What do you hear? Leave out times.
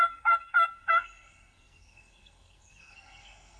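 Turkey calling.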